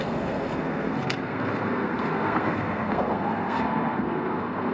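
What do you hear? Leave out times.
Steady rush of road traffic on the highway bridge alongside, swelling and easing as vehicles pass. A few sharp clicks stand out against it.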